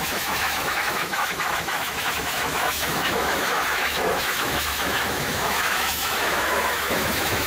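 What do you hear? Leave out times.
High-pressure water jet from a pressure-washer lance hitting a concrete mixer truck's steel chassis and frame, a steady hiss of spray over a low hum.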